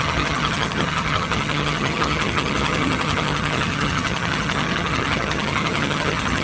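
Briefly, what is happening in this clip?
Kubota tractor's diesel engine running steadily.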